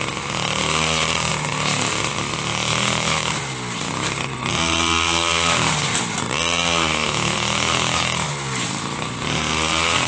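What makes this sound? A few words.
brush cutter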